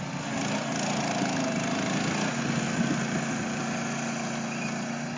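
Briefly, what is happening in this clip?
Small engine of a ride-on greens roller running steadily as it rolls a golf green, its pitch shifting a little now and then.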